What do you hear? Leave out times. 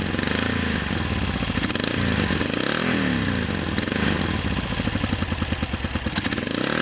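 Yamaha XS650 air-cooled parallel-twin motorcycle engine kick-started.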